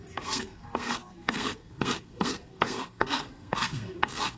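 Scrubbing a surface clean by hand, a rasping stroke about three times a second.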